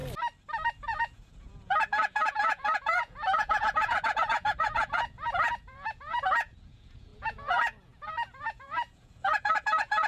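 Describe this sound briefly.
Geese calling.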